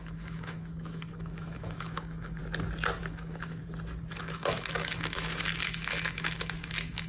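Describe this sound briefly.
Candy wrappers being handled and unwrapped: plastic and foil wrapping crinkling and tearing with sharp crackles.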